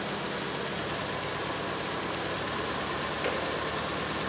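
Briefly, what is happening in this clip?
Forklift engine running at a steady idle.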